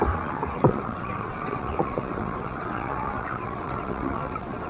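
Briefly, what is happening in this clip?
A large flock of white chickens keeps up a steady din of overlapping clucks and calls. A few short sharp clicks or knocks stand out now and then.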